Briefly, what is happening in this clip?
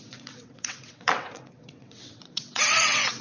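Cordless drill spinning in about four short trigger bursts, each whir rising and falling in pitch.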